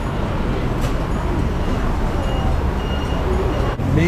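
Steady low rumble of street traffic noise, with faint voices of people nearby.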